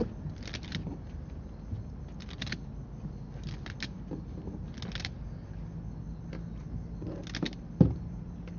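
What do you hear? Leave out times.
Rubber bands being stretched and snapped one after another onto a watermelon's rind, which already carries about 200 bands.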